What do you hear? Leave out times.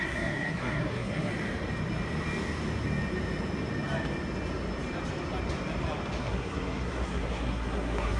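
City street traffic.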